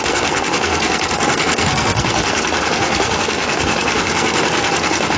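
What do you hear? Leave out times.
Janome Secio 8200 sewing machine stitching at speed, a fast, even chatter of needle strokes, as the hoop is moved by hand for free-hand embroidery, outlining a flower in black thread.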